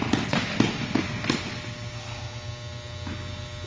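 Tennis ball struck by rackets and bouncing on an indoor hard court: a quick run of sharp knocks in the first second and a half, then only a steady low hum of the hall.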